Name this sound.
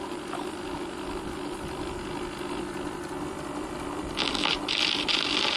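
record player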